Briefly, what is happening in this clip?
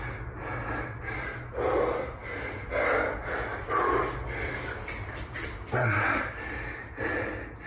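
A man breathing hard after a high-intensity exercise interval.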